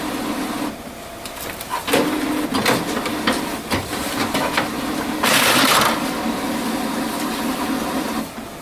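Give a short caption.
Canon MAXIFY MB2020 inkjet printer running its first-setup processing after ink cartridge installation.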